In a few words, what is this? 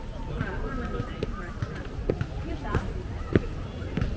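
footsteps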